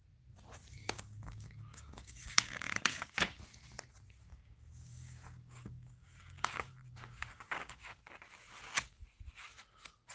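Glossy paper catalog pages being turned and handled: irregular rustling and crinkling with sharp page snaps, starting about half a second in.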